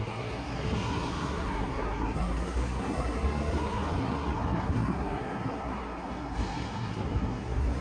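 City street traffic: cars passing, heard as a steady wash of road noise.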